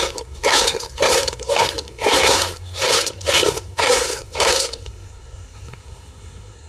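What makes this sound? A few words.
chips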